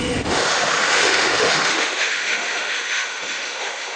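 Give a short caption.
Helicopter running close by: loud rotor and engine noise.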